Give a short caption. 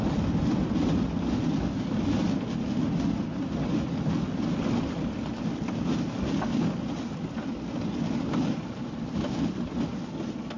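A vehicle engine running with wind buffeting the microphone, as heard while riding in the vehicle.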